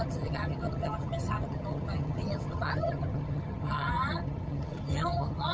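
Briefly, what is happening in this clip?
Steady drone of a Scania 113 truck's diesel engine and road noise heard inside the cab while cruising on the highway, with a woman talking over it.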